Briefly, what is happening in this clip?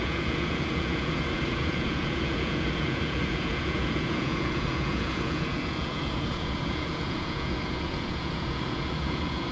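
Gas furnace's induced-draft motor starting and running steadily, with the pressure switch bypassed by a jumper wire during testing of a switch stuck closed.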